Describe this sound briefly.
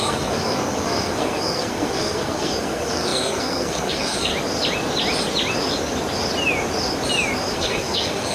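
Birds calling in repeated bursts of quick, short chattering notes, over a steady run of evenly repeated high insect chirps and a constant background hiss.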